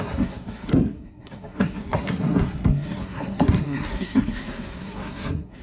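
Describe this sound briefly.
Cardboard box being handled and torn open: packing tape and cardboard tearing and flaps scraping, with many irregular knocks on the box.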